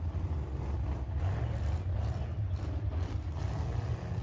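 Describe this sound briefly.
Demolition derby cars' engines running and revving, over a heavy, steady low rumble.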